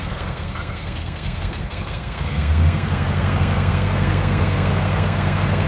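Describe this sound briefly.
Ford Torino's V8 engine idling steadily.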